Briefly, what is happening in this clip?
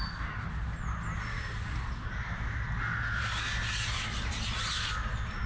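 Birds calling repeatedly outdoors.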